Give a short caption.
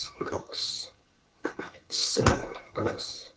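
A man whispering close to the microphone.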